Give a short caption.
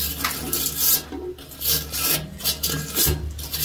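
Wire fitting brush scrubbing the inside threads of a threaded pipe fitting, clearing out old Teflon tape and pipe dope.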